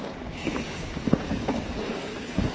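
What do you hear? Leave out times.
Mountain bike descending a rough dirt trail: wind rumbling on the bike-mounted camera's microphone, with tyre noise and frequent knocks and rattles as the bike hits roots and bumps.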